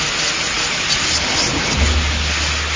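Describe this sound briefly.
Angle grinder fitted with a coarse paint-stripping wheel running against quad-bike seat foam and hardened gap-filler foam, a steady whirring hiss as the foam is ground back to the seat's shape.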